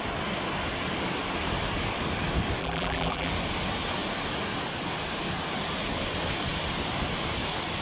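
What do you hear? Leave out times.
Steady rush of Wachirathan waterfall and the white water below it, falling and tumbling over rock.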